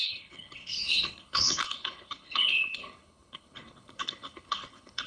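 Irregular small clicks, taps and scrapes of a multimeter test probe and fingers against a circuit board while its tracks are probed for a break, with one louder click about one and a half seconds in.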